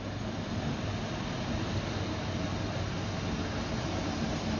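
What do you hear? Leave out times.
A pair of GBRF Class 60 diesel locomotives running past.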